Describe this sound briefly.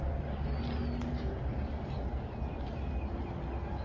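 Steady low outdoor rumble with a few faint, short bird chirps.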